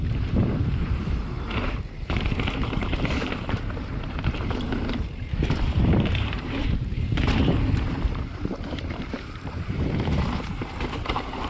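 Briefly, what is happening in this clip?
Kona Honzo CR carbon hardtail mountain bike descending a dirt trail at speed: tyres rumbling over the dirt with frequent rattles and knocks over bumps, under heavy wind noise on the microphone.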